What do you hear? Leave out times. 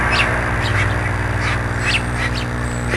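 Birds giving short chirps, repeated irregularly, over a steady low hum.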